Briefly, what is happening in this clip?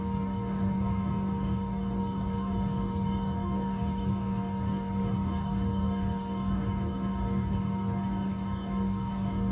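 Rolls-Royce Tay 650-15 turbofan engine of a Fokker 100 running steadily in flight, heard inside the cabin right beside the rear-mounted engine. It is a constant loud drone: a strong low hum with many steady whining tones above it and a rumble beneath.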